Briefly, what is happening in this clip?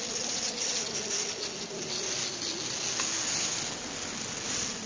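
Oxy-fuel cutting torch of an RUR 3500 CNC cutting machine burning through 40 mm steel plate: a steady, loud hissing rush of the cutting-oxygen jet with a low wavering hum underneath.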